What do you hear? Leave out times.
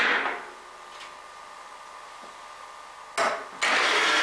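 Two wooden knocks on the barrel machine.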